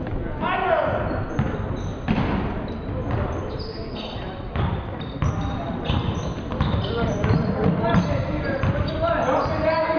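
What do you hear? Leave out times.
Basketball bouncing on a hardwood gym floor during a game, mixed with indistinct shouts and chatter from players and spectators, all echoing in the large gymnasium.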